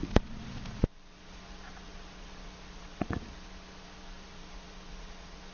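Turntable stylus ticking with a few sharp clicks in the record's run-out groove. About half a second in, the noise drops suddenly as the stylus lifts off, leaving a steady mains hum and hiss from the recording chain. A small click follows midway as the tonearm swings back to its rest.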